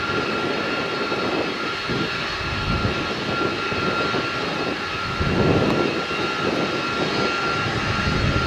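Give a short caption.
Jet engines of a UPS Airbus A300-600 freighter at taxi power.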